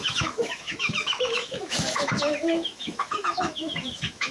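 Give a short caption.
A flock of young broiler chickens peeping and clucking softly in short, high, repeated calls.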